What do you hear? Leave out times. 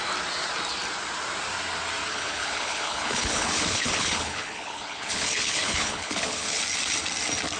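Vacuum cleaner running and picking up small hard debris from a test mess, which clatters and rattles through it in repeated short bursts, with a faint steady motor tone underneath.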